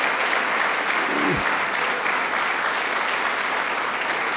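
Audience of many people clapping steadily.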